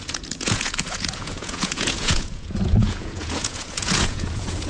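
Dry brush, leaves and twigs crackling and rustling as someone pushes and steps through undergrowth, a dense run of irregular snaps and crinkles.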